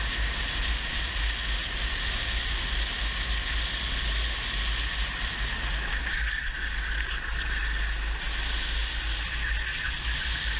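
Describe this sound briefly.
Racing kart engine running hard at race speed, its note rising and dipping a little with the throttle through the corners. Heard from a camera mounted on the kart, with a constant low rumble underneath.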